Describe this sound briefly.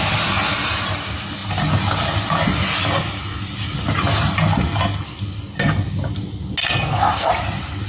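Chicken masala sizzling in an aluminium pot on a gas flame while a steel spoon stirs it. The sizzle swells louder several times, and a few sharp clinks come from the spoon against the pot.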